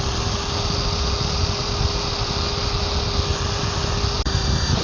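Power drill with a small bit drilling a pilot hole through the thin steel of a Weber kettle's rotisserie ring. The motor runs at a steady pitch while the bit cuts into the metal.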